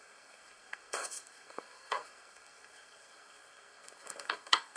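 A few light taps and rustles from hands handling things on a craft table: one about a second in, another about two seconds in, and a quick cluster near the end, quiet in between.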